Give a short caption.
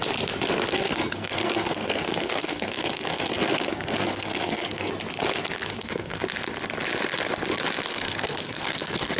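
Brown sugar being poured from a crinkling plastic packet into a glass canister: the packet rustles and crackles continuously while the sugar falls into the jar.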